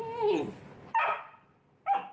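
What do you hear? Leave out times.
Great Dane puppy barking at a hand brush.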